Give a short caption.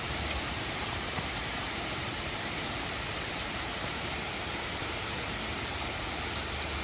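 Steady rain falling on trees and a wet standing-seam metal roof.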